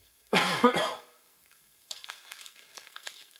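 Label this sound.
foil wrapper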